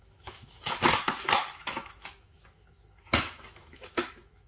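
Short handling noises, crackly and clattering, as small diecast model cars are picked up and set down on a glass mirror display: a cluster about a second in, then three single knocks later.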